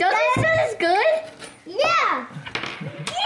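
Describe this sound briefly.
Children's high, excited voices calling out over one another, without clear words.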